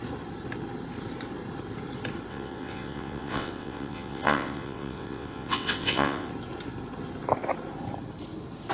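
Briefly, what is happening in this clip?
Scattered sharp knocks and clicks, about a dozen at irregular intervals, over a steady low rushing noise.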